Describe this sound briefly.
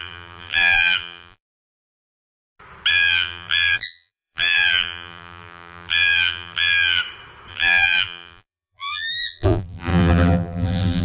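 Eagle giving repeated shrill calls in quick groups.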